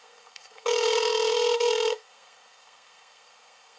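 Outgoing phone call ringing tone (ringback) from a phone's speaker: one steady ring about a second in, lasting just over a second with a brief break near its end, while the call waits to be answered.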